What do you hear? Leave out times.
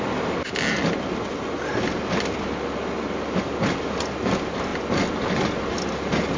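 Road and engine noise inside a moving GAZelle van's cab, with irregular knocks and rattles.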